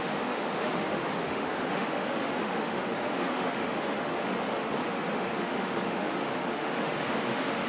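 Steady, even hiss of classroom room tone, with no other event standing out.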